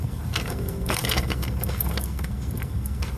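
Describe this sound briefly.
Scattered clicks and light metallic jangling from buckles, clips and collar hardware as a boxer is strapped into a Walkin' Wheels rear-support dog wheelchair, over a steady low rumble.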